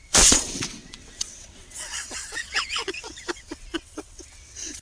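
A single loud 6.5 Grendel rifle shot with a short ringing tail, followed about a second later by a faint sharp click. Then a quick run of short, pitched cries, about three or four a second, rising and falling in pitch.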